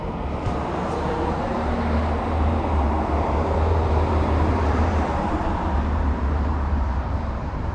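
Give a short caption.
Road traffic passing close by.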